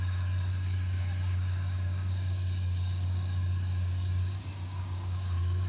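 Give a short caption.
Hydraulic excavator's diesel engine running steadily with a deep, even hum.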